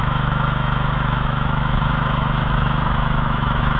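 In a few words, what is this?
tiller engine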